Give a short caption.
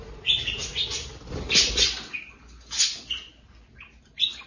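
Two budgerigars chirping and chattering in quick, irregular bursts of short high calls, with a few louder fluttering wing beats.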